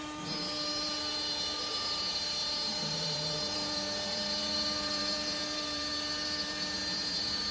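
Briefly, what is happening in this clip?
CNC router spindle running at speed and cutting MDF board: a steady mechanical whine made of several high tones over cutting noise, with short low tones that come and go.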